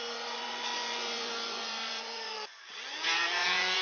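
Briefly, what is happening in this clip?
Electric hand planer running while shaving a wooden board, a steady high motor whine whose pitch wavers as the blades cut.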